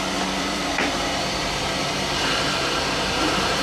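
Small electric motor running steadily, a hum over a hiss, with one sharp click about a second in.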